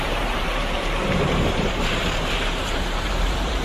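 Steady low rumble and road noise of a running motor vehicle.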